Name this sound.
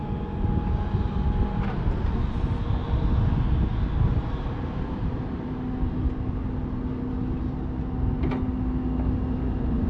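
hydraulic pump motor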